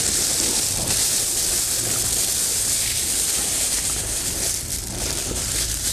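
A steady high hiss with faint rustling and clicks from a plastic bag and a plastic bait tub being handled.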